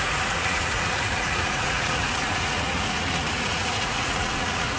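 00 gauge model train running past: a model LMS Fairburn 2-6-4 tank engine pulling empty open wagons, its wheels rolling on the track in a steady, even noise.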